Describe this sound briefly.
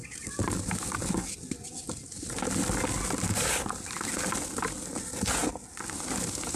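Hands crushing and crumbling dry grey dirt chunks in a plastic tub: irregular gritty crunches and sharp cracks, with crumbs and powder falling into the tub.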